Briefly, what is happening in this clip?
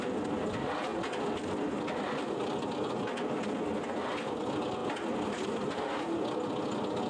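Firewood splitter machine running steadily, a constant mechanical hum with occasional faint knocks.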